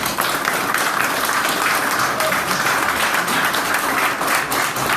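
An audience applauding steadily at the close of a speech.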